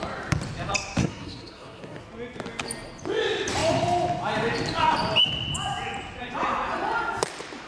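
A basketball being dribbled on a gym floor, sharp bounces scattered through, among players' voices calling out in a large indoor hall.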